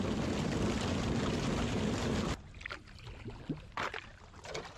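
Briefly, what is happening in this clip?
SeaBird Victory HV sea kayak being paddled through thin, broken ice: paddle strokes in the water with a dense crackle and clink of ice shards against the hull.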